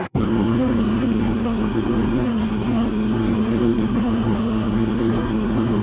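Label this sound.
machine hum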